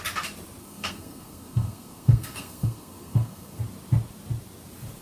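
Soft, dull taps of a paintbrush dabbing paint onto paper on a table, about two a second and slightly uneven, starting about one and a half seconds in. A few faint light clicks come before them.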